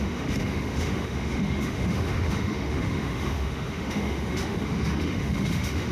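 A train at or passing through a station: a steady low rumble with scattered sharp clicks.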